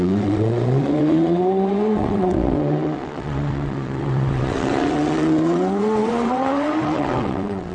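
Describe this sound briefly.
Audi R8's V10 with a Quicksilver aftermarket exhaust, heard from inside the cabin, accelerating hard several times. The revs climb in rising sweeps and drop back sharply at each shift, settling between pulls.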